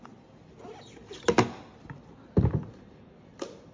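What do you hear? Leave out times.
Handling noises as a steel-bracelet watch on its cushion is worked loose in its presentation box.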